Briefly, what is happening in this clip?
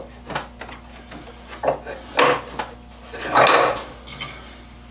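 Workbench handling of wooden birdhouse boards and small hardware: scattered knocks, taps and clatter of wood set down and shifted on a wooden bench.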